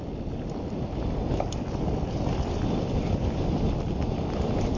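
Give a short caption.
Wind rushing over a helmet camera's microphone.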